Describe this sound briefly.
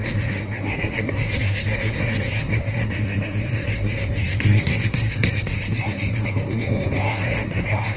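Yellow coloured pencil scratching on notebook paper in fast back-and-forth strokes as a drawing is shaded in, with several short pauses, over a faint steady low hum.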